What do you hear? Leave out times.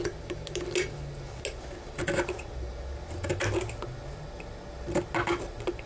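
Steel chisel paring and scraping the inside corner of a rebate in hardwood: irregular sharp clicks and short scrapes.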